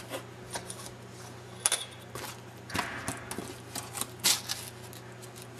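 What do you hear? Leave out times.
Fanfold foam insulation board crackling and rustling as it is bent back along a scored line and split through with a wooden ruler.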